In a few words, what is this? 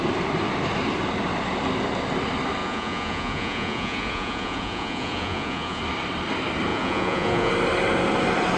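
truck engine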